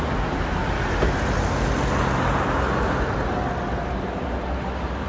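Steady outdoor city ambience: a constant rumble of distant road traffic, with one faint tick about a second in.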